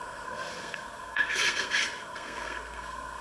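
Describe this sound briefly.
A metal utensil scraping and clinking against a metal baking tray in irregular bursts, with a few sharp clicks, as the baked pastry is loosened from the tray's edges.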